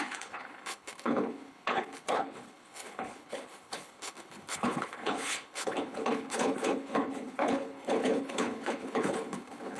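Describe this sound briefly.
Phillips screwdriver undoing the screws of a steel CD-player case: irregular clicks, scrapes and light metal clinks as the screws are turned out and handled.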